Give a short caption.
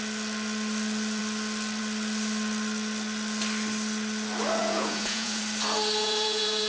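Accu-Systems OHV CNC boring and routing machine running.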